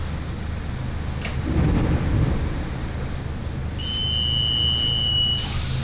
Xizhi District, New Taipei City - Train compartment
Train compartment, Outside the car is under thunderstorm
New Taipei City, Taiwan